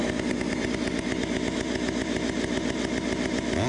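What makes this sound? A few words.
chainsaw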